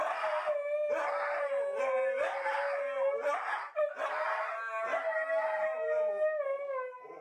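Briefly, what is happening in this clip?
Two huskies howling together in long, wavering, overlapping howls mixed with yips, one howl shrill and more like a screech.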